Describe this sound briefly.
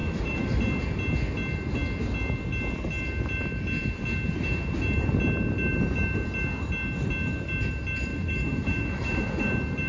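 Autorack cars of a long freight train rolling past close by: a steady, loud rumble of wheels on the rails, with a thin steady high tone sounding over it.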